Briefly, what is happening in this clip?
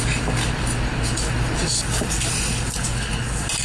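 Steady low hum with a few faint clicks and taps from plastic model parts and a screwdriver being handled.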